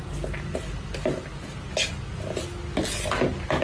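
A metal spoon stirring chopped vegetable-and-meat stuffing in a plastic bowl, rubbing and scraping through the mix. Single sharp clicks sound about a second and two seconds in, and a quick run of clicks comes near the end.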